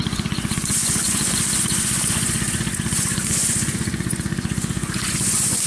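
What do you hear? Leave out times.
An engine running steadily, with an even, rapid pulse.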